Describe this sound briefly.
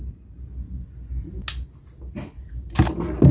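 Handling noises: scattered light clicks and taps as craft sticks and small toy-car parts are picked up, positioned and set down on a tabletop.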